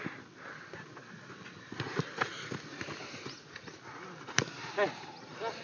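Small-sided football game on artificial turf: scattered distant shouts from the players, a few knocks, and one sharp kick of the ball about three-quarters of the way in.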